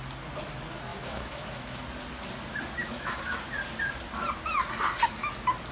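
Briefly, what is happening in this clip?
Toy poodles whimpering and yipping.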